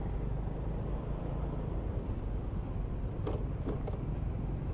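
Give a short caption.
Yamaha Mio scooter's single-cylinder four-stroke engine running steadily while riding in traffic, with road noise.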